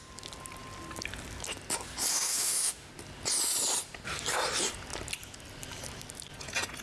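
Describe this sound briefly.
Close-miked mouth sounds of eating soft durian flesh by hand: wet chewing, smacking and small clicks.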